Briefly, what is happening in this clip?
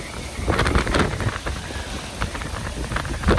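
Hurricane wind buffeting the microphone in uneven gusts, with heavy wind-driven rain sweeping across the pavement.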